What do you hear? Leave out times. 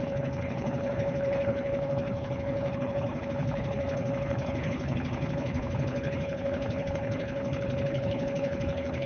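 Boat engine running steadily at an even pace.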